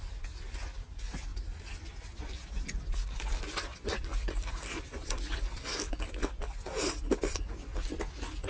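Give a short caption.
Close-miked eating sounds: crunching bites and chewing of a golden fried roll, with hands tearing braised pork, heard as many sharp crackles throughout.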